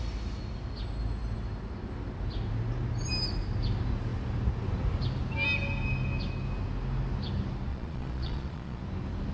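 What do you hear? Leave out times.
An EH200 electric locomotive moving slowly through the depot tracks, its wheels squealing on the curves in several high steady tones, over a low steady hum.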